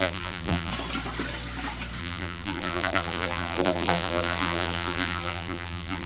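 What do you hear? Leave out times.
Stainless steel bowls being washed by hand in a large steel basin of water: water sloshing.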